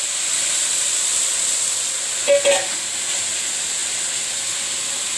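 Chopped vegetables and onion frying in oil in an iron kadhai, a steady sizzle, with one brief sharper sound about halfway through.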